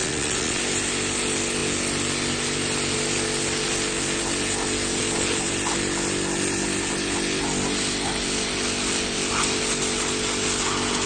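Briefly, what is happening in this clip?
Pressure washer running steadily: the even hum of its pump motor under the hiss of the water jet spraying across clay roof tiles.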